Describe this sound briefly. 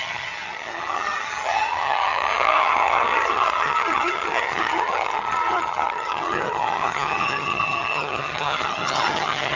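Many voices shouting and cheering over one another, celebrating a goal just scored.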